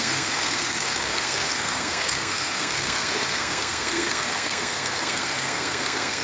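Tempoyak (fermented durian paste) and aromatics such as lemongrass, shallots and garlic sizzling steadily in hot oil in a wok.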